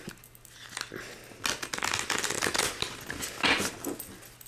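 A deck of cards being shuffled by hand: a quick run of dense card rustles and slaps for about two seconds, then one sharper tap.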